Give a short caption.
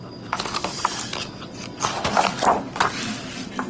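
Paper rustling and crinkling as the pages of a printed owner's manual are handled and turned: a few short, scattered rustles.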